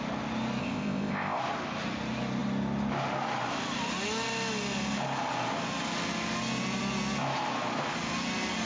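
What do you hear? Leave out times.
Chainsaw running up in the tree, revving up and down again and again.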